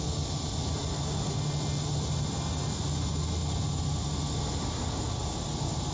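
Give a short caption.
Steady outdoor background: a continuous low rumble with a high, even insect drone above it, and two faint short chirps far apart.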